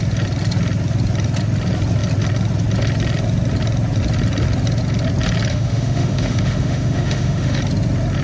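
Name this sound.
vehicle engine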